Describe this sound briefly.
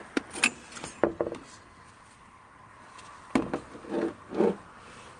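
Metal hand tools (a socket extension and ratchet) clinking and knocking against metal parts in a truck's engine bay.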